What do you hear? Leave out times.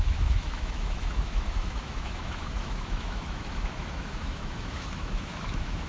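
Steady outdoor rushing noise.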